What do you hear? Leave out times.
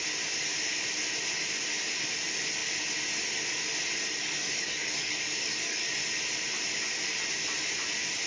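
Sawmill machinery running steadily: a loud, even hiss with a few faint steady hum tones beneath it, unchanging throughout.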